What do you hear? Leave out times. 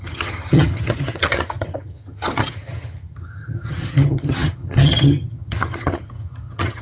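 Paper posters and a cardboard box set being handled: irregular rustles and crinkles of paper.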